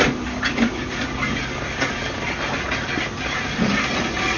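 Metal whisk working milk and sugar in a plastic mixing bowl: a light knock at the start, then soft, irregular scratching and swishing as the sugar is whisked in to dissolve.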